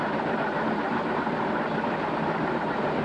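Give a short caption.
Steam traction engine under way on the road: steady, even chuffing with a hiss of steam.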